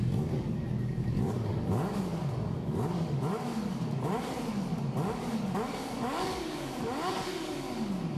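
Yamaha inline-four motorcycle engine revved over and over while standing still, the pitch rising and falling in repeated blips about once a second, ringing back loudly off the walls of a rock road tunnel.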